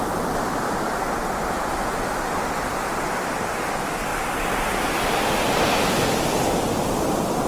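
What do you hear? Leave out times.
Ocean surf breaking and washing up a sand beach.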